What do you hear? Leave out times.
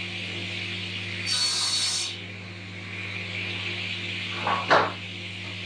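Prima 2500 sliding panel saw running with a steady hum.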